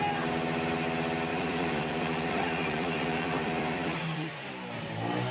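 Motorcycle engine revved and held at high, steady revs, then about four seconds in the revs drop and waver.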